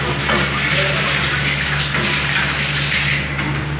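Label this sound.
ambient noise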